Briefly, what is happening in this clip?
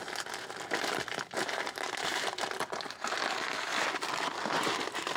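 Plastic packaging crinkling and rustling as a parcel is handled and pulled open by hand.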